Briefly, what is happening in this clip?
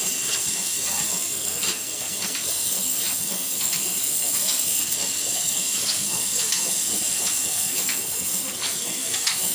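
Old stationary diesel 'black engine' running steadily, driving a flour mill through a long flat belt.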